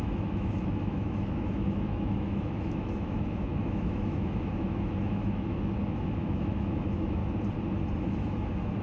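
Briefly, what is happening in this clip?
Steady low drone of a car driving at a constant speed through a road tunnel, with engine and tyre noise heard from inside the cabin.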